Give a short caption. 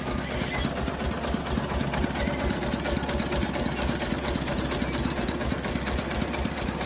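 Công nông's single-cylinder diesel engine running with a steady, rapid chug that never lets up.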